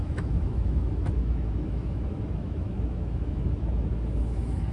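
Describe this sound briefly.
Steady low rumble of wind on the microphone, with a few sharp clicks from handling a rubber V-belt on a steel motor pulley.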